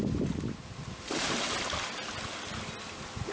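A splash as a child jumps into a swimming pool wearing an inflatable ring, about a second in, fading into water sloshing. Before it there is a low rumble.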